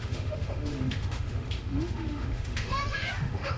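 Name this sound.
children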